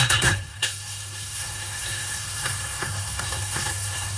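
Butter sizzling as it hits hot caramelized sugar in a stainless steel pot. A few sharp clicks of the metal spoon against the pot come in the first second, then a steady sizzle with light ticks of stirring.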